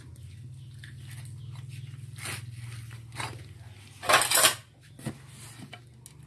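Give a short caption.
A knife chopping through raw duck onto a thick wooden chopping block.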